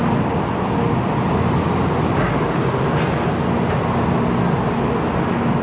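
Steady mechanical hum of a parked Shinkansen car's air-conditioning running, a constant whirring drone with a few faint held tones.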